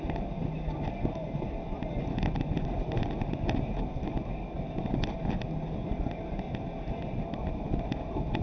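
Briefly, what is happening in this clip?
Off-road vehicle driving, with its engine running steadily under frequent short clicks and rattles.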